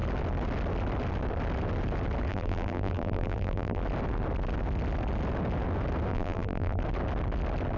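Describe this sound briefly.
Loud, steady wind noise buffeting a bicycle-mounted camera's microphone as the bike rides at racing speed.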